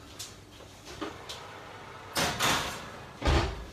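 Kitchen oven being loaded: a couple of short clattering scrapes as the baking tray goes in, then the oven door shut with a thud near the end.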